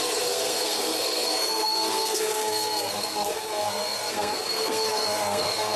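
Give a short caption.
Bissell PowerForce Helix bagless upright vacuum running on a tile floor: a steady motor whine with a high whistle, its pitch wavering slightly.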